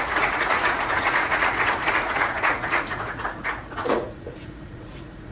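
Audience applauding, a dense patter of claps that dies away about four seconds in, leaving a quiet hall with a faint steady hum.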